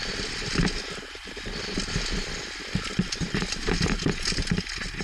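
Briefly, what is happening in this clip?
Downhill mountain bike ridden fast down a forest dirt trail: a steady rush of wind on the helmet camera's microphone and tyre noise, broken by irregular knocks and rattles as the bike hits bumps and stones.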